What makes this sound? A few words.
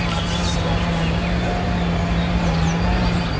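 hum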